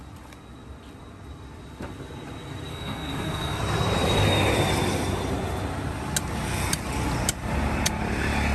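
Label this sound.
fish chopping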